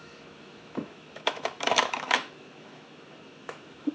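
Light clicks and rattles of small objects being handled: one click about a second in, a quick flurry of clicks around two seconds, and a last click near the end.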